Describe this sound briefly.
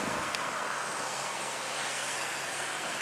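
A heavy diesel vehicle passes close by over a steady wash of traffic noise.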